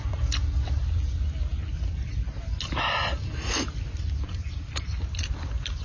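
Charred grilled eel being torn apart by hand, dipped in sauce and bitten: scattered soft cracks and clicks, with a short wet rustle about three seconds in. A steady low rumble runs underneath.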